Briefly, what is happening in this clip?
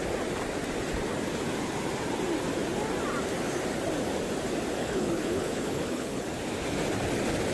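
Shallow river rushing over stones and rapids.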